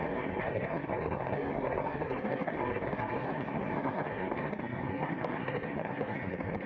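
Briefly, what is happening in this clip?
Tejas Rajdhani Express LHB coaches running past at speed. There is a loud, steady rush and rumble of wheels on rail that does not let up.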